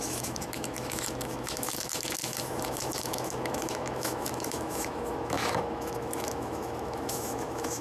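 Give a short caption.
Foil Pokémon booster pack being cut open with scissors and pulled apart: the foil wrapper crinkles and tears, with a few sharp clicks and knocks.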